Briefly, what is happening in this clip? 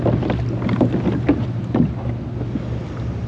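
Irregular light knocks and small water splashes around a plastic fishing kayak as the catch is handled, over a steady low hum.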